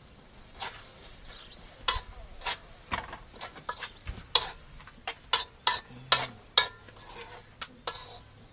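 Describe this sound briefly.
A metal spoon stirring and scraping sambal in a metal wok over a gas stove.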